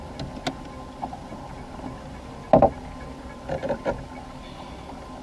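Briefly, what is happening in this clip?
Kayak on open water: faint steady water noise with a few sharp knocks and taps.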